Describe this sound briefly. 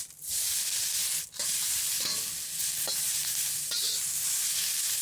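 Vegetables sizzling in oil in a hot steel wok, with a metal wok spatula scraping and clinking against the pan as it stirs.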